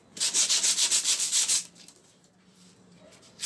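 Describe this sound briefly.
Sandpaper held flat under the fingers, scrubbed back and forth across a refrigerator's painted top in quick, rhythmic strokes to scuff down the old paint. It comes in long runs broken by a few short pauses.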